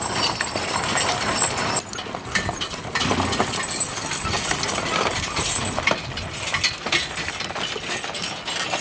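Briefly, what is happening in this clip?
Horse-drawn wagons rolling past on a gravel road: hooves clip-clopping while the wagons' wheels, running gear and harness rattle and clink in a steady run of sharp clicks.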